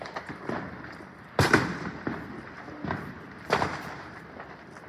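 Fireworks going off close by: a string of sharp bangs, the loudest about one and a half seconds in and again near four seconds, with smaller pops and crackles between them.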